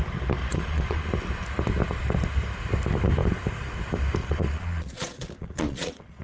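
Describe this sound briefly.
A propane barbecue grill burning off grease: crackling over a steady low rush.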